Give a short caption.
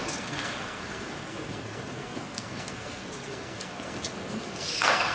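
Wooden bats striking pitching-machine balls in an indoor batting cage, each hit echoing through the hall.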